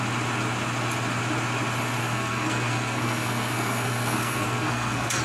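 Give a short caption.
Metal lathe spindle running steadily at speed with a rifle barrel chucked, as a small chamfer is cut on the muzzle end: a steady hum under an even whirring hiss.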